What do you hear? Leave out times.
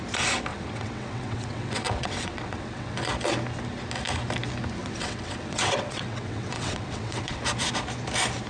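Kitchen knife cutting on a wooden cutting board.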